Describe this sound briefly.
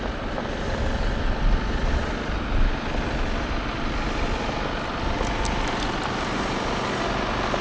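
Diesel camper vehicles driving slowly over loose gravel, engine running with tyre noise on the stones.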